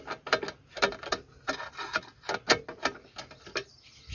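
Klein 15-in-1 ratcheting screwdriver clicking as its ratchet is worked back and forth on a screw: a run of quick, irregular, faint clicks that stops near the end.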